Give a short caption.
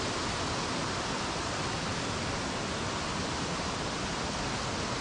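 Waterfall pouring: a steady, even rush of falling water with no breaks.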